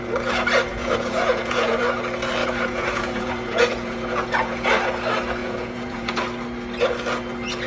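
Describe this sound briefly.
Cold-press juicer's motor humming steadily while celery stalks are crushed in it, with constant irregular crackling and snapping.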